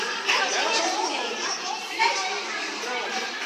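Several people talking over one another, a jumble of overlapping voices with no single clear speaker, with a couple of briefly louder moments.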